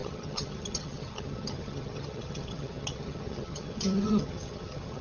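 Small clicks of a spoon against a bowl and quiet chewing, with a short hummed "mmm" about four seconds in that falls away at the end.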